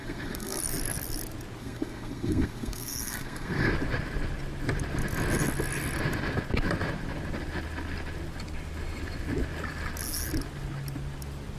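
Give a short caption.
Spinning reel being cranked and fishing gear handled in a kayak while a peacock bass is fought and netted.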